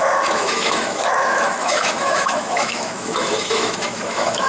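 Wooden spoon stirring a thin béchamel of milk over a flour-and-margarine roux in a large pot, the liquid swishing in irregular strokes.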